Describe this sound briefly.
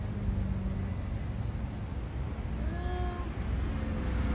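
Steady low rumble of street traffic.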